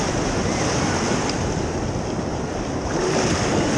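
Shallow surf washing and foaming around the legs of someone wading, with a wave surging in louder near the end.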